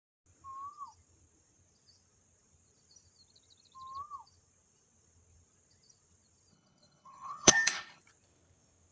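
A bird gives a short call three times, about three seconds apart, each rising a little and then dropping. About three-quarters of the way through, a PCP air rifle fires with one sharp crack, followed at once by a fainter knock.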